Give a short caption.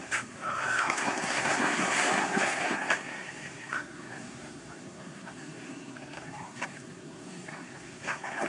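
A husky running through shallow lake water, splashing in two bouts.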